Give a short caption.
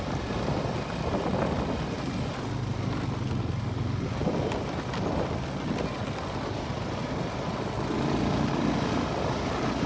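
2012 Honda Foreman 500 ATV's single-cylinder engine running as it is ridden.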